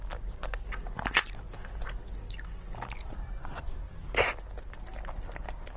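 Close-miked mouth sounds of eating a soft taro-paste dessert: wet smacking and chewing made up of many short clicks. The loudest click comes about four and a half seconds in, with another strong one about one and a half seconds in.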